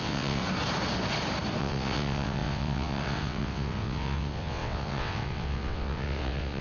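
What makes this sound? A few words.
jet airliner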